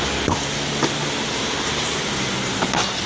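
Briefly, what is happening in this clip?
A basketball striking the hoop and bouncing on hard ground.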